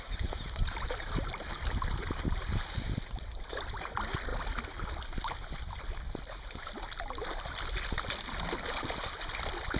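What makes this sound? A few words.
kayak paddling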